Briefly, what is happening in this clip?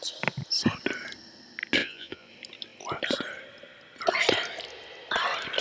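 A person whispering, in breathy word-like bursts with short clicks in between.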